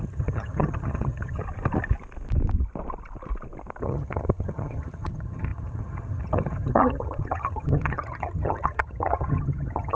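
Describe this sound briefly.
Muffled underwater noise picked up by a camera held under the sea: water moving and sloshing with a swimmer's strokes, broken by irregular knocks.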